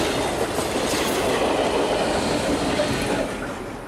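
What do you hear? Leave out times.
RBMN 425, a 4-6-2 Pacific steam locomotive, blows its steel Reading six-chime whistle in long blasts as it approaches and passes.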